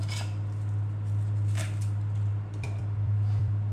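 Three sharp clicks of a knife and metal spoon against a clay mortar as spring onions are cut into it, over a loud steady low hum.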